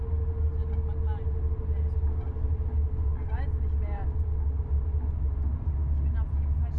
bernhard-nocht str 16 to the antipodes
movement and inadvertant sound collusion